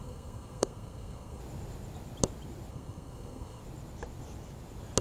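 Footsteps through dry undergrowth: a few sparse, sharp crackles of twigs and leaves snapping over a quiet hiss, a pair of them close together near the end.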